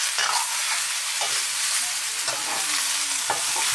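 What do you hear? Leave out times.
Sliced pumpkin frying in a black wok over a wood fire, with a steady sizzle, stirred with a metal ladle that clinks and scrapes against the pan.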